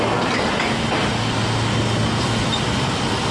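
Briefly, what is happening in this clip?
Automatic stacker for flat corrugated boxes running with a steady machine din.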